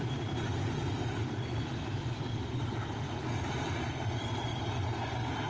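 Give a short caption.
Passenger train running away down the track, a steady low rumble that slowly fades as it recedes.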